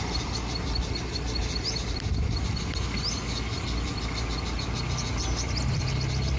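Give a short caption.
Low rumble of car engines idling and creeping past slowly.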